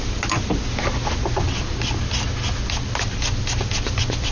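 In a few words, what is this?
shoe shining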